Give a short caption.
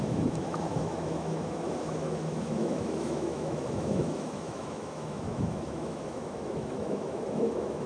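Jet airliner flying overhead: a steady low rumble of its engines.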